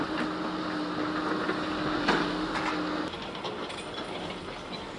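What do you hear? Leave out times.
A machine's engine running steadily at a constant pitch, with a few sharp knocks and clatter of debris.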